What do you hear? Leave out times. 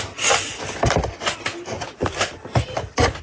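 A child's short wordless vocal sounds in a small room, among scattered clicks and knocks of things being handled.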